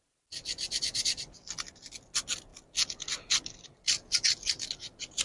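Sandpaper rubbing on a spark plug in quick, short, scratchy strokes, several a second, starting about half a second in: the plug is being cleaned by hand.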